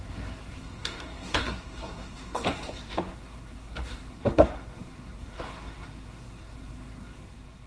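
A serving spatula knocking and scraping against a ceramic plate and a cooking pan while mash is dished out: a run of short clacks over a few seconds, the loudest about halfway through.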